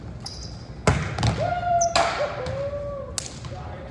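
Volleyball struck by hands about four times, sharp slaps ringing in a large gymnasium, the loudest about a second in. Short squeals sound between the hits.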